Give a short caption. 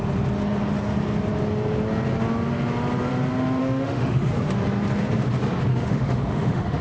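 Mazda RX-8's twin-rotor rotary engine at speed, heard from inside the cabin: its note climbs steadily as it pulls through a gear.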